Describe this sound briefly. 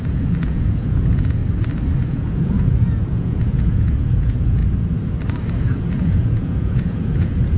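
Steady low rumble of airliner noise from a McDonnell Douglas MD-88, recorded on board, with faint light ticks scattered through it.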